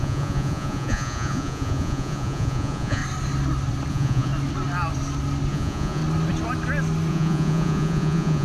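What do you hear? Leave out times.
Kawasaki SXR 800 stand-up jet ski's two-stroke twin engine running under way with a steady hum.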